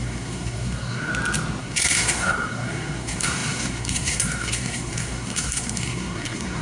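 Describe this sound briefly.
Metal watch bracelet with a hidden deployant clasp being shaken and flexed by hand: the links clink and rattle in short bursts, with sharp clicks as the clasp snaps open. The clasp will not stay latched because its small gripping tabs do not protrude far enough.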